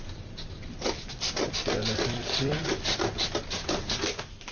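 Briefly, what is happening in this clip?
Cardboard being cut.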